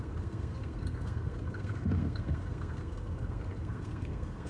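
Brewed coffee dripping through the wet grounds and paper filter of a Chemex into its glass carafe, a faint trickle over a low steady hum, with one short low sound about two seconds in.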